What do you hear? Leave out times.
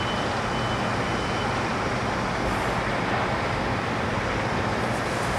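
Steady noise of aircraft engines running.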